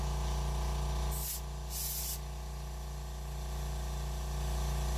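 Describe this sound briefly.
Air compressor running steadily while its hose chuck feeds air into an ATV tire's inner tube through the valve stem. Short hisses of escaping air come at the chuck.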